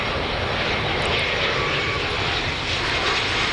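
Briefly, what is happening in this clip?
Turbofan engines of British Airways Airbus A320-family twin-jet airliners on final approach: a rumble and whine that swell as the plane passes low overhead.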